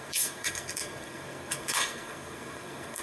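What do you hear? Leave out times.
Aluminium beer can being handled: a few light clicks.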